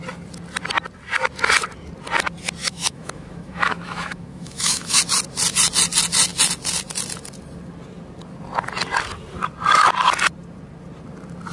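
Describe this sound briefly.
Velcro-joined plastic toy fruit halves being pulled apart with a scratchy tearing and pressed back together, mixed with clicks and taps of hard plastic pieces on a plastic cutting board. It comes in several bursts with short quiet gaps.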